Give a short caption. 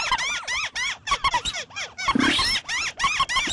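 Looped lure recording mixing calls of swamphen (mandar), crake (tikusan) and rail (sintar): rapid, overlapping squeaky notes that rise and fall.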